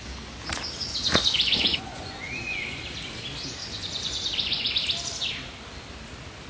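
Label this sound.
bird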